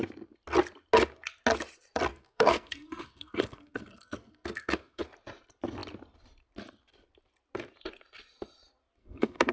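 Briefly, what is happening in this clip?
Close-miked chewing and crunching of food.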